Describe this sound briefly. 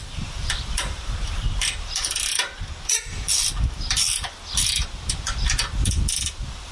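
Ratcheting wrench clicking in short runs as it loosens the nuts on an aluminium trimmer-rack bracket, over a steady low rumble.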